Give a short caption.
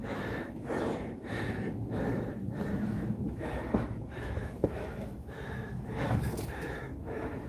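A hiker's heavy breathing, close to the microphone, from the effort of climbing a steep trail.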